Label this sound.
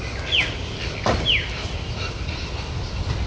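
animal call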